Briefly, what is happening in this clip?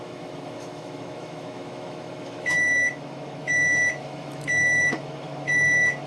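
Microwave oven running with a steady hum.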